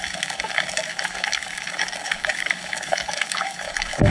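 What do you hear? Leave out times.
Muffled underwater noise picked up by a camera in its waterproof housing while swimming over a reef.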